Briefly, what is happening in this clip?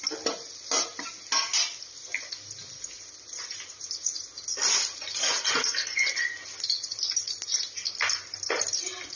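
Metal spatula scraping and clinking against an aluminium wok while stirring chopped food frying in oil, over a light steady sizzle.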